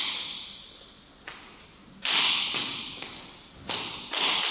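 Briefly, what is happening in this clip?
Hands and forearms slapping against each other in a hubud trapping drill.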